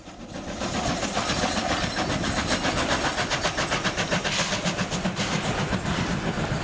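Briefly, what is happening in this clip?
Steam locomotive W22 working hard as it passes close by, its exhaust beating fast and evenly over the rumble of the train on the rails.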